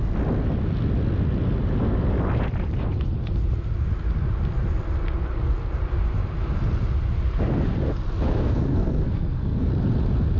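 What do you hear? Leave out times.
Wind buffeting the GoPro Hero 9's built-in microphone, which has no windscreen, on a moving bicycle: a loud, steady low rumble that swells in gusts.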